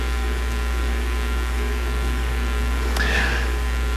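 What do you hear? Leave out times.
Steady low electrical mains hum.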